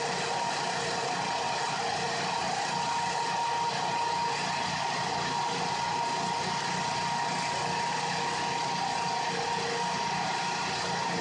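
Fire engine running steadily at a fire scene: a continuous engine drone with a steady high whine over it.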